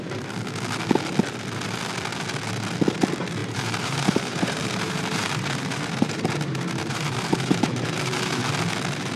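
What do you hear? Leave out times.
Mid-level aerial fireworks going off.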